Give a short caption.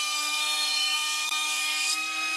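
Spindle shaper running and cutting a hardwood handrail blank fed past it by a power feeder: a steady high machine whine over the rasp of cutting.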